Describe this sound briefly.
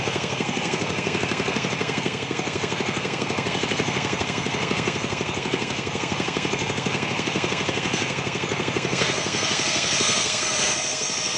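Homemade engine-driven table saw with a large toothed circular blade running steadily while ripping coconut wood planks.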